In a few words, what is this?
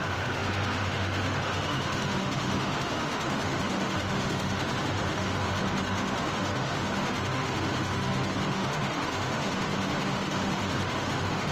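factory machinery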